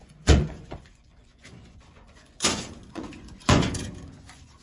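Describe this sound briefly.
Irregular knocks, clicks and clatter of hands and tools working on a zone valve head and its wiring.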